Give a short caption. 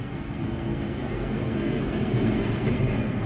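Low engine rumble of a passing motor vehicle, slowly growing louder.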